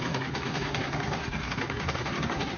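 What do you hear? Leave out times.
Singer 66 treadle sewing machine stitching.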